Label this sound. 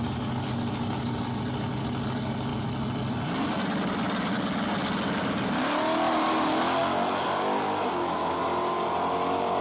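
car engine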